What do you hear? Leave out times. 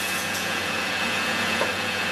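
Band saw running and cutting through a block of wood, in two stretches.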